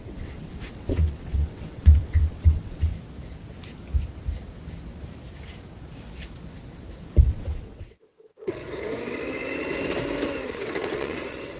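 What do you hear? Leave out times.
Silicone spatula mashing softened butter and icing sugar in a glass bowl: soft knocks and short scrapes against the glass.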